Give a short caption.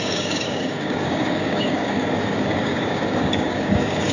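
A hand chisel cutting into a spinning wooden bed leg on a wood lathe. It makes a rough scraping hiss that comes in repeated short passes as the tool is worked along the wood.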